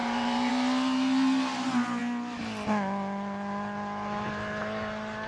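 Peugeot 106 S16 Group A rally car's 1.6-litre 16-valve four-cylinder engine running hard at high revs, the note climbing slightly, then dropping about two and a half seconds in and holding lower as the car goes away and the sound slowly fades.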